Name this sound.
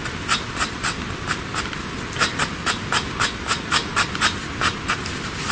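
pencil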